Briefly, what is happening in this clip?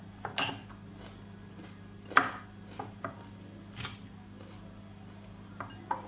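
Metal fork clinking and scraping against a glass bowl while tossing chopped salad vegetables.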